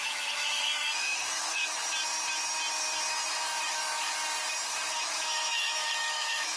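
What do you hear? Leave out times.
Dremel rotary tool with a small sanding drum running at high speed and sanding the inside of a stainless steel muzzle brake port: a steady high whine with grinding, taking the machining marks off the metal.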